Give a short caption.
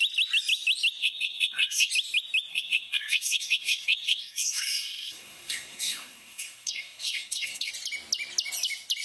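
Caged prenjak (a small tailorbird/prinia-type warbler) singing.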